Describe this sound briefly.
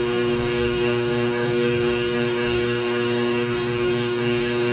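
Induction bearing heater humming steadily with a loud electrical buzz while it heats a bearing for shrink-fitting onto a shaft; the hum holds unchanged throughout.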